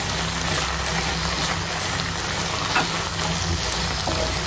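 Spatula stirring sugar into grated carrots in a nonstick pan: soft scraping, with a light tap about two and a half seconds in, over a steady low background hum.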